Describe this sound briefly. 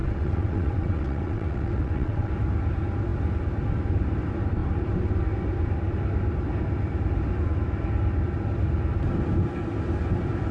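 The Osprey 2000 ferry's engines droning steadily while under way: an even low rumble with a steady hum of several tones.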